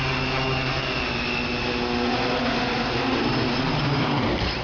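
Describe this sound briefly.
MikroKopter hexacopter's six electric motors and propellers running with a steady multi-tone hum, pitch shifting with the throttle.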